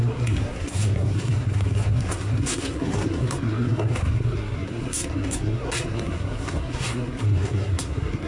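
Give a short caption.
Close-up eating sounds: irregular sharp clicks of chewing and lip smacks, and a plastic spoon scraping and tapping rice in a cardboard food box, over a low hum.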